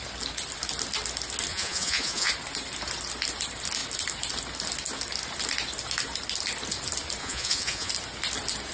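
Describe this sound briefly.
Large raindrops falling on wet ground and puddles: many separate, sharp drop hits at an uneven pace over a steady hiss of rain.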